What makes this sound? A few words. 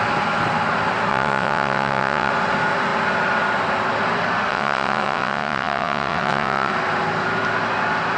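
tractor engine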